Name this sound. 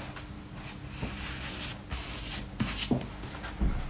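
canvas film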